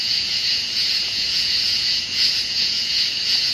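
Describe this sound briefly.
A steady, high-pitched chorus of night insects, chirring with a slight regular pulse.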